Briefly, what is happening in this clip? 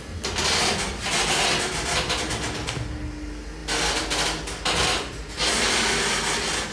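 Stannah glass passenger lift travelling upward, its cab very rattly: a low running hum with frequent loose rattles and clicks throughout the ride.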